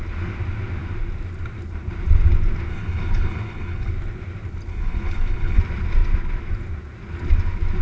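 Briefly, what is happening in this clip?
Rumble and buffeting of air and trail vibration on a helmet-mounted action camera while a mountain bike rides down a dirt singletrack, swelling and fading with the terrain.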